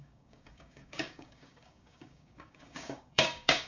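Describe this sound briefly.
Hands unwrapping and opening a sealed Upper Deck Premier hockey card box.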